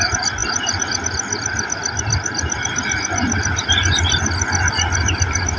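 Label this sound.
insects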